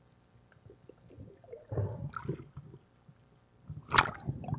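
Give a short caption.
Muffled underwater bubbling and gurgling with irregular gaps, and three sharp knocks.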